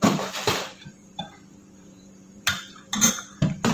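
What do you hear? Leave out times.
A metal spoon clinking and scraping against a ceramic plate and a small sauce bowl as food is scooped.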